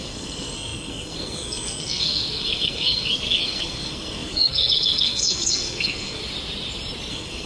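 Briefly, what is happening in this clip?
A small bird singing.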